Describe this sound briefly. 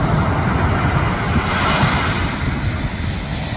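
Sea waves washing and breaking, with wind rumbling on the microphone.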